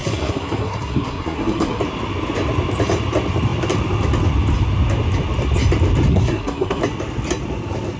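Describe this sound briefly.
An electric suburban train, a High Capacity Metro Train, running past: a steady rumble of wheels on rail with scattered clicks and a faint steady whine.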